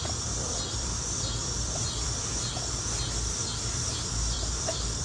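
Steady outdoor chorus of chirping insects, crickets by their sound, with a few faint small clicks from a hand screwdriver turning a screw into a wooden cabinet door.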